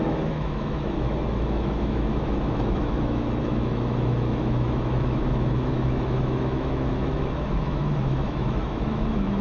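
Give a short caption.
Suzuki Carry minivan engine accelerating hard.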